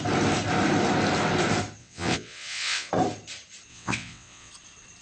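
An electric mixer grinder runs loudly for about two seconds and stops. Its stainless-steel jar is then handled in a metal bowl, with a few short scrapes and knocks and a sharp metallic click about three and a half seconds in.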